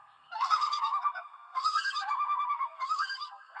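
A loud, bird-like warbling whistle: a high note that wavers rapidly, in three bursts with steady held tones between them.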